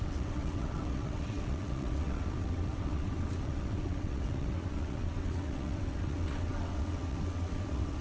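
Steady hum inside a Kawasaki & Nippon Sharyo C751B metro car standing at a station with its doors open: the car's onboard equipment running, with a low drone and a steady higher whine, and a few faint clicks.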